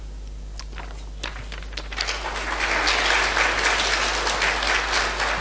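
An audience applauding: a few scattered claps at first, then the room breaks into full applause about two seconds in, which tapers off near the end.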